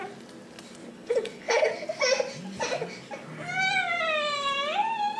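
Infant fussing: a few short cries, then one long whining cry that dips and rises in pitch near the end.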